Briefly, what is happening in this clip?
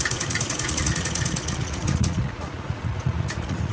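Sewing machine stitching through cloth: a rapid, even clatter of the needle mechanism over a low rumble.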